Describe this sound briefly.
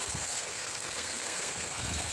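Small sea waves lapping and washing over shallow pebbles and stones at the water's edge, the wash swelling and easing from moment to moment.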